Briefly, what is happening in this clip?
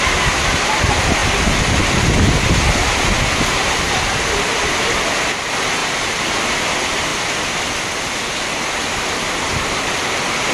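Heavy rain: a steady, loud hiss of a downpour on trees and ground, with runoff streaming off the roof eave.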